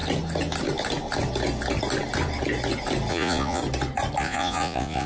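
Eggs, sugar, honey, milk and oil being beaten together in a bowl, the utensil ticking quickly and repeatedly against the bowl, faster and more regular near the end. A steady low hum runs underneath.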